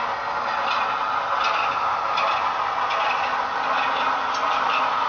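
Heljan class 33/1 model locomotive's ESU LokSound DCC sound playing a recorded Sulzer diesel engine through a small speaker, getting louder as the model approaches. Light ticks come about every three-quarters of a second.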